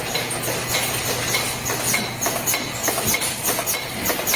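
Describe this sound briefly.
High-speed tube cartoning machine running.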